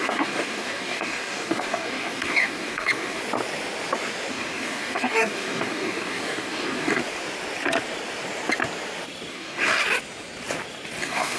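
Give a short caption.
Camping gear being handled: nylon fabric rustling with scattered sharp clicks and taps.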